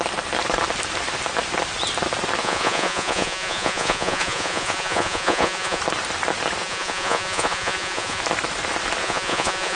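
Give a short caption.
Steady rain falling, with many sharp, separate drop hits close by over an even hiss.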